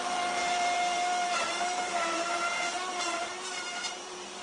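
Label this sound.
router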